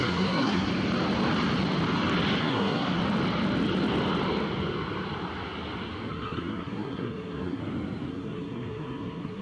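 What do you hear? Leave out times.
Light twin-turbofan business jet taking off at full power. The turbine whine and rumble build as it rolls down the runway and peak as it lifts off and passes.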